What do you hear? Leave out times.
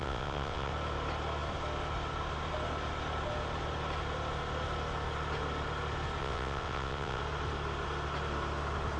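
Steady car engine and road noise from a vehicle being driven, a constant low rumble with even hiss above it.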